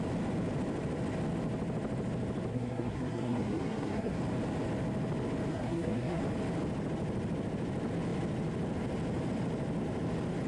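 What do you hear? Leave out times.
Helicopter heard from on board: a loud, steady drone of rotor and engine with a constant whine running through it.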